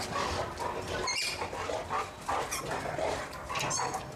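Labrador retriever making a series of short, high-pitched squeaks and whines.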